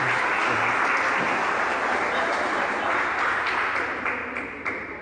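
Audience applauding, the clapping holding steady and then dying away near the end.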